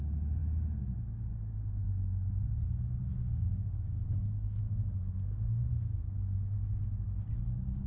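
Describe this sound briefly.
Opel Frontera 4x4's engine revving up and down again and again as it works through deep mud ruts.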